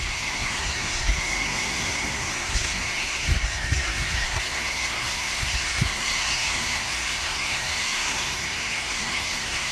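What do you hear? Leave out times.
Corded electric horse clippers buzzing steadily while trimming the hair on a horse's head and around its ears. A few short low thumps stand out over the buzz.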